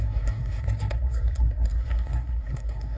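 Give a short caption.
Pet rats nibbling at treats and moving about the cage: many quick, crisp clicks and rustles over a steady low hum.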